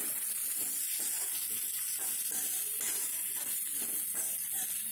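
Slotted steel spoon stirring and scraping flattened rice and peas around a metal kadhai, with repeated irregular scrapes over a light, steady sizzle from the hot pan.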